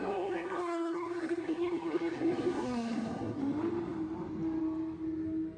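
A Ferrari supercar's engine passing at speed on a race track. The note is loud and steady as the car approaches, drops in pitch as it goes by about two and a half seconds in, then rises again as the car pulls away.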